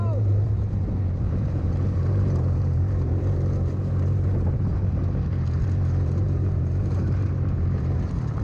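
Hammerhead GTS 150 go-kart's 150cc four-stroke engine running steadily under throttle while driving through grass, heard loud from the driver's seat.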